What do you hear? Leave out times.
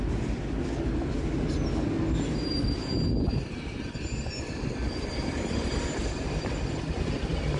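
Street traffic: a steady low rumble of passing vehicles.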